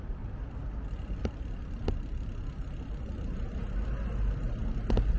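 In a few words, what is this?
traffic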